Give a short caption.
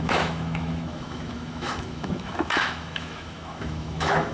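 A baseball bat hitting pitched balls in batting practice.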